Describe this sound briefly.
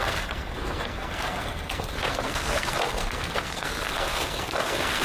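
Legs wading through shallow flowing water, steady sloshing with irregular sharp splashes from each step.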